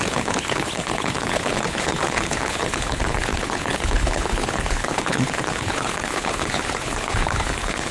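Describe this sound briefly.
Steady rain, a dense patter of drops falling on the river.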